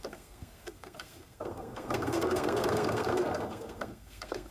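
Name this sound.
sewing machine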